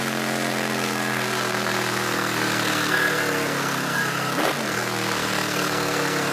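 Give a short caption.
Race car's all-forged small-block Chevrolet V8 at full throttle, heard from inside the cockpit. Its pitch climbs and drops again and again as the car accelerates, shifts gear and slows for corners.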